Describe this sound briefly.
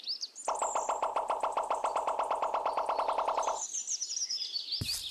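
Birds chirping and calling.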